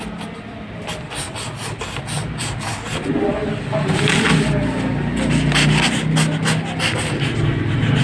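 Marker pen scratching on paper in many short strokes as a word is written and boxed in. A low steady hum comes up underneath from about four seconds in.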